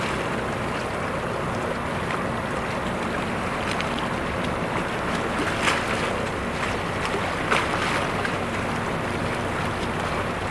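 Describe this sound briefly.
The car ferry Ferry Hinase's diesel engines running with a steady low hum as the ship moves slowly through the water, with the wash of water and some wind on the microphone. A few faint clicks stand out now and then.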